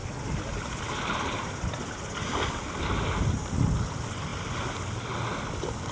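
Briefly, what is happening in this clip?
Outdoor wind blowing across the microphone, with low gusty buffets now and then, over a steady hiss of wind and water.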